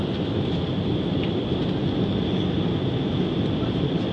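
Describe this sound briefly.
Steady cabin noise of a jet airliner in climb.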